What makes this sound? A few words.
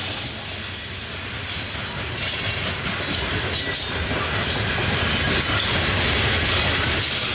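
freight train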